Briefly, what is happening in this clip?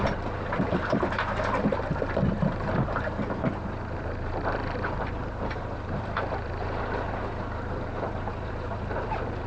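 Honda outboard motor running steadily as the small boat trolls.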